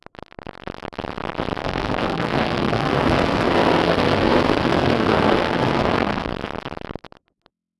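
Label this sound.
wind noise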